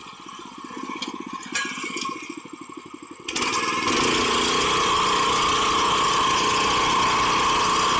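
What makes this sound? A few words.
tiller engine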